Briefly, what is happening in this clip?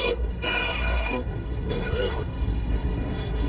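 Steady low rumble of a truck's engine in crawling traffic.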